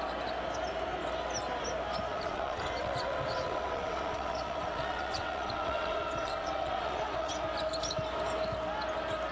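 Steady arena crowd noise during live basketball play, with the ball being dribbled on the hardwood court and many short, high sneaker squeaks.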